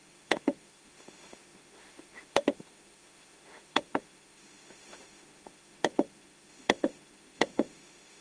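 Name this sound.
car switch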